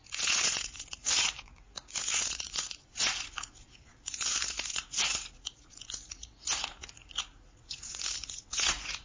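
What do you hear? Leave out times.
Hands crushing and squeezing a watermelon-shaped clay model.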